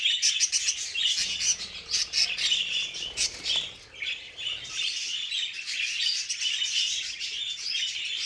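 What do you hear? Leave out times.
Many budgerigars chattering and warbling nonstop, a dense overlapping mass of high chirps. This is breeding-season budgie chatter, the kind played to bring budgies into breeding condition.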